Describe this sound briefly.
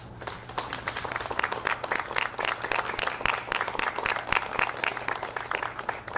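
Audience applauding.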